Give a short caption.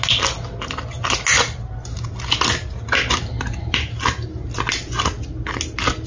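Slime being worked by hand, with irregular sharp pops and clicks.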